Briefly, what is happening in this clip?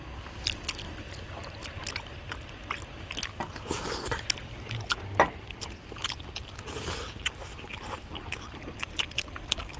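Close-up eating sounds of people chewing and slurping chewy rice cakes and pork in black bean sauce, with small clicks scattered throughout.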